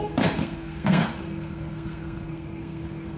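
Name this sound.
body hitting mat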